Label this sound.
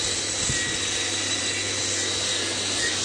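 grass trimmer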